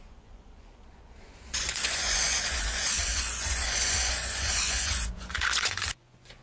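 Aerosol spray-paint can hissing steadily for about three and a half seconds, then a short, louder burst near the end.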